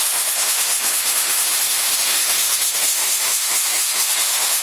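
80-grit sandpaper rubbed back and forth by hand over a fiberglass body panel, a steady scratchy hiss. The surface around the repair is being roughened so the new fiberglass can bond to it.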